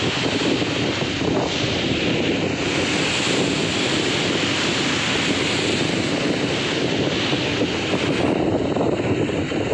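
Steady wind blowing across the microphone over the rushing wash of open sea along a moving ship's hull.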